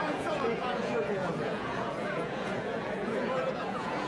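Many people chatting at once, overlapping conversations filling the room.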